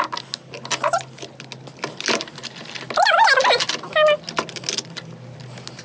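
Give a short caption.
Scattered plastic clicks and knocks as a toy screwdriver turns the big plastic bolts of a CAT Junior Operator take-apart toy bulldozer, its parts tapping on a wooden table.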